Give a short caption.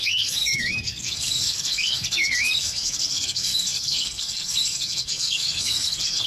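Bird-lure recording of many small birds calling at once: a dense, busy chorus of chirps and twitters.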